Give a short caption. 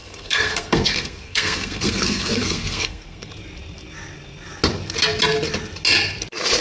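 A spatula stirring and scraping inside a metal pot of grated coconut cooking in a thick brown syrup, with sharp knocks against the pot.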